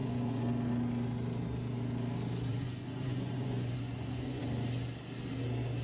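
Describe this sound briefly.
Sand-Rite drum sander running with a loud, steady motor hum as a wooden oar is pressed against its spinning 80-grit sleeve, the abrasive grinding off old paint and weathered wood.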